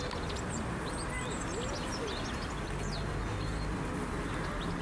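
Open-air park ambience: small birds chirping now and then over a steady outdoor rush and a low background hum.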